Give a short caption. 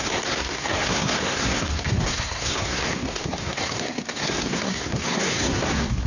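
Plastic bags crinkling and rustling continuously as they are handled and carried.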